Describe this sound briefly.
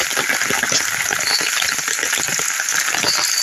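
Steady storm rain pattering on an open umbrella, a dense crackling patter.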